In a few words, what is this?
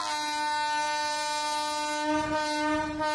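train horn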